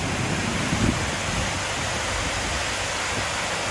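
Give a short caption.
Water rushing and churning over a low weir in a wetlands channel, a steady, even roar of whitewater.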